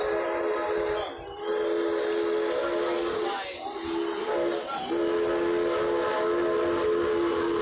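Steam locomotive whistle blowing a chord of several notes in a series of blasts, the last one held about four seconds, with a hiss of steam behind it.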